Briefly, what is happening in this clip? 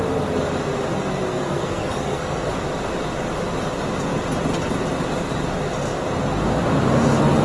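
Scania East Lancs OmniDekka double-decker bus heard from inside the passenger saloon while under way: a steady engine and driveline drone with whining tones that glide up and down.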